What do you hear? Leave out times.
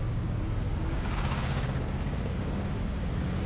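Car driving in city traffic: steady engine and road rumble, with three brief hissing whooshes along the way.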